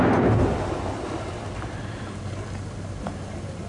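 A yacht's electric bow thruster running, a steady low hum over the noise of water being churned out of the bow tunnel as it pushes the bow to port. It stops about half a second in and fades away, leaving faint background with a small click near the end.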